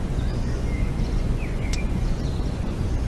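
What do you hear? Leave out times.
Outdoor forest ambience: songbirds chirping and giving short whistled calls over a steady low background hum, with a few faint clicks.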